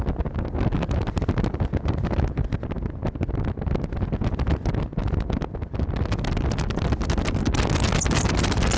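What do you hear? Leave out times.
Wind buffeting the microphone of a camera carried along at speed.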